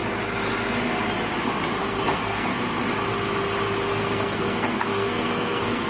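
Sumitomo SH210 hydraulic excavator running steadily as it works its boom and bucket in loose soil, with a few short knocks about one and a half and four and a half seconds in.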